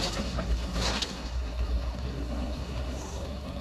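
Doosan crawler excavator's diesel engine running steadily as it dumps a bucket of soil and stones into a steel dump-truck bed; the load pours out in two rushes about a second apart near the start, then only the engine carries on.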